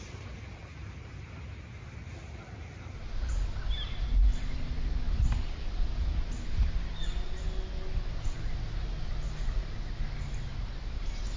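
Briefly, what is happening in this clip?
Woodland ambience.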